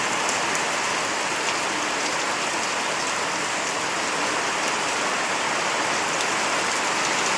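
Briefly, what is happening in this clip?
Heavy rain falling steadily on corrugated metal roofs.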